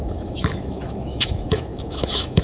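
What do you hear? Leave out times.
Basketball bouncing on concrete pavement: about six sharp thuds at uneven spacing.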